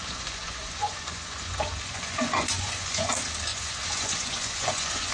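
Sliced onions with ginger and garlic pieces sizzling softly in hot oil in a kadhai. A wooden spatula stirs them, knocking and scraping against the pan a few times.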